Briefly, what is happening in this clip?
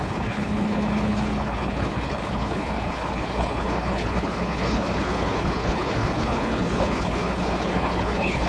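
Hydraulic crawler excavator's diesel engine running under working load, its note rising and falling as the arm digs and swings, over the rush of river water.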